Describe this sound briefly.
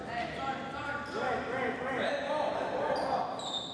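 Basketball game in a large gym.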